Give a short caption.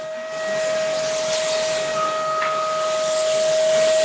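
Vacuum cleaner running.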